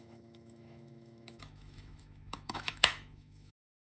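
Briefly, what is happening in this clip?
Handling noise of a cordless impact driver and its socket adapter: small plastic and metal clicks and knocks.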